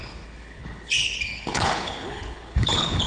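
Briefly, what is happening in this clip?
Squash rally.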